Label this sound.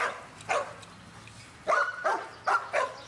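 dog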